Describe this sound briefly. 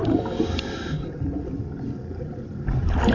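Scuba diver breathing underwater through a regulator.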